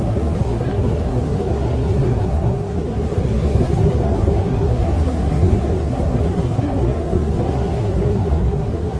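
Steady, loud rushing noise with a constant hum under it.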